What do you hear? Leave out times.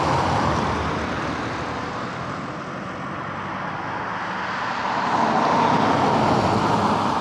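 Road vehicles, a van, a bus and cars, driving over a railway level crossing one after another, each pass a swell of engine and tyre noise that rises and fades.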